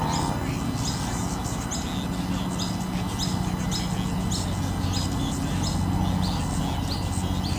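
A bird chirping over and over, a steady string of short high chirps several times a second, over a low steady hum.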